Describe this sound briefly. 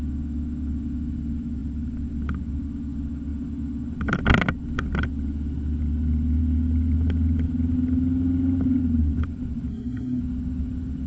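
Car driving, heard from inside the cabin: a steady low rumble of engine and tyres on the road, with a few sharp knocks.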